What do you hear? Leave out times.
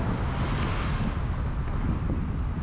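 Wind buffeting the microphone of a camera on a moving car, over a steady low rumble of the car driving on the road.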